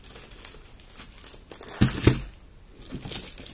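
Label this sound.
plastic packaging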